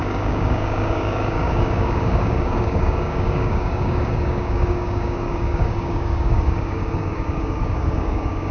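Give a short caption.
2005 BMW R1200 GS boxer-twin engine running at a steady cruise while the motorcycle is ridden.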